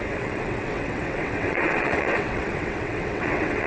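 Steady hiss of 75-metre band noise from an Icom IC-706MKIIG transceiver's speaker, receiving on single sideband between transmissions. It swells louder twice, briefly about two seconds in and again near the end.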